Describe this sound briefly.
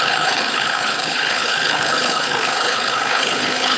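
Hand scraper cutting the face of a wooden flywheel mould spinning on a lathe, a continuous loud rasping scrape over the running machine, as the mould is faced down to depth. The cutting noise breaks off briefly a few times as the tool eases off the wood.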